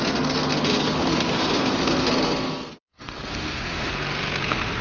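Fire engine's motor running steadily under the load of its water pump, with spray hissing from a charged hose. It cuts off abruptly about three seconds in, and a quieter steady vehicle engine drone follows.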